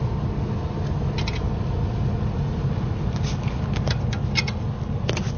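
Irregular metallic clinks and ticks of a hand tool and socket extension working the bolts of a truck air-spring mount, most of them in the second half, over a steady low engine rumble.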